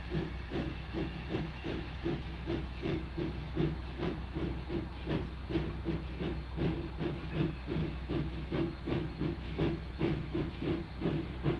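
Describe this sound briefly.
Small 0-4-0 tank steam locomotive working a train, its exhaust chuffing in an even rhythm over a hiss of steam, growing louder as it approaches.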